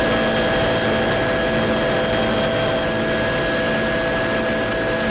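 Helicopter in flight heard from on board: several steady whining tones over an even rushing noise.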